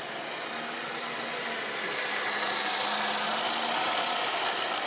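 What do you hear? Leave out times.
Model railway train running: the hum of its electric motor and its wheels running on the track.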